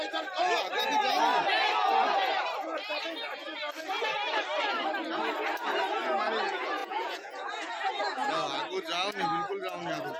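A crowd of villagers talking over one another, many voices at once, in a face-off with police at a barricade. A lower man's voice stands out near the end.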